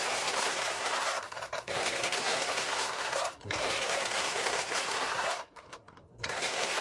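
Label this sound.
toy truck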